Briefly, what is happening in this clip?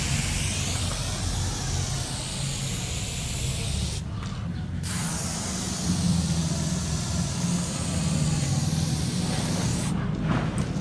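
Aerosol spray paint can hissing in long bursts as silver chrome paint is sprayed onto a wall.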